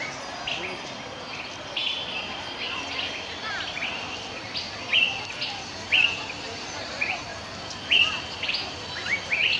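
Birds chirping in repeated short, sharp calls, a few louder ones in the second half, over a steady background of outdoor noise.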